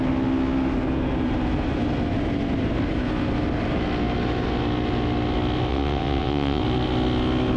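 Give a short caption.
Dirt bike engine heard on board, running at road speed, its pitch rising and falling repeatedly with throttle and gear changes, over steady wind rush.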